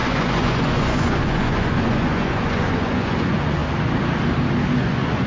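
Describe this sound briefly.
Street traffic: cars driving past on a city road, a steady wash of engine and tyre noise.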